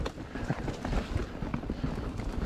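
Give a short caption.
Mountain bike riding fast down a rough enduro trail: tyres rolling over dirt and roots, with the bike rattling and clattering in irregular knocks over a steady low rumble.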